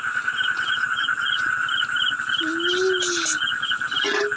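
Night chorus of crickets and frogs: a steady high insect drone with short chirps repeating about three times a second, and one low call about three seconds in. A plastic sack rustles briefly near the end.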